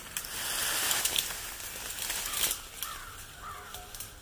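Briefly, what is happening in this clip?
A bundle of evergreen branches dragged across the forest floor, scraping and rustling in three long pulls.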